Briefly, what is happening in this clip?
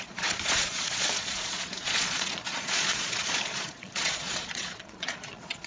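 Plastic packaging and bubble wrap crinkling and rustling in irregular bursts as it is handled and unwrapped by hand.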